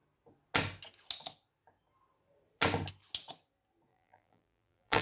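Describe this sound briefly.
Spring-loaded desoldering pump snapping as its plunger is released at the soldering-iron tip, sucking molten solder off capacitor leads on a motherboard.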